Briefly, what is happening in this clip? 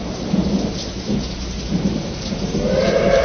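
Steady rain with thunder rumbling.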